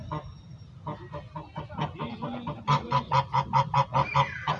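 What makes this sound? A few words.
goose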